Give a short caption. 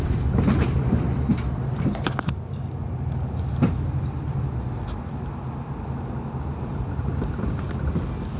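City bus heard from inside the passenger cabin while driving: a steady low engine drone.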